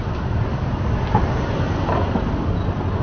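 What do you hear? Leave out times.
Street traffic: motorbikes and motorbike-drawn tuk-tuks running and passing, a steady low rumble.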